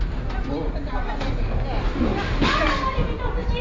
Liu He Kou Rd., Shanghai - Antiques Market
Walking in the Antiques Market, Binaural recordings, Zoom H6+ Soundman OKM II